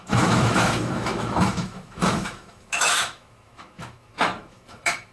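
Pinball playfield being slid forward and raised in its cabinet: a couple of seconds of scraping and clunking, a loud knock about two and a half seconds in, then a few lighter clicks.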